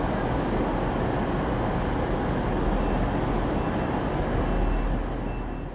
Leipzig Hbf - train engine closeup
waiting for my train. idle IC engine, then the train slowly moves away.
(tech note: olympus LS5)